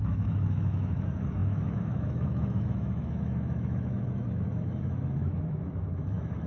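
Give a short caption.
Dirt-track race car engine running on the track, revs rising and falling as it laps.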